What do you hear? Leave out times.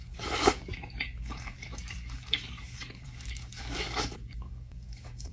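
Dungeness crab shell being cracked and torn apart by hand and the meat chewed close to the microphone: irregular crunches and crackles.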